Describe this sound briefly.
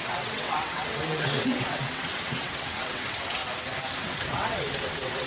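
Steady rain falling, a dense even hiss, with faint voices now and then in the background.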